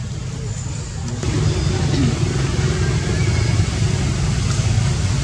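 A steady low rumble of outdoor background noise that gets louder about one and a half seconds in.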